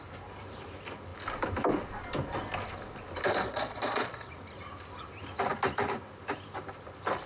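Someone rummaging through a car trunk for a hammer: scattered light clunks, knocks and rustles of things being moved about, with a sharper knock about one and a half seconds in.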